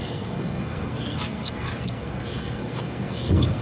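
Light metallic clicks and taps of a brass lead-screw nut being handled and fitted into a Bridgeport milling-machine yoke. A few quick ticks come about a second in, then a duller knock and more clicks near the end.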